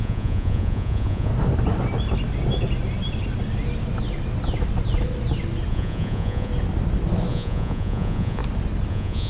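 Small birds chirping and calling at intervals, short high notes and a few quick sliding calls, over a steady low outdoor rumble.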